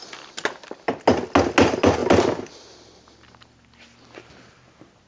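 A quick series of knocks and thumps lasting about two seconds, starting about half a second in.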